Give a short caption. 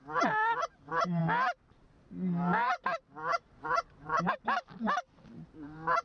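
Geese honking and clucking.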